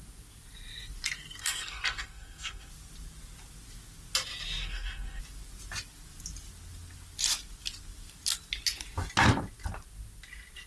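Light scattered clicks and scrapes of a thin steel wire being bent by hand and small tools being handled on a workbench, with one sharp knock about nine and a half seconds in.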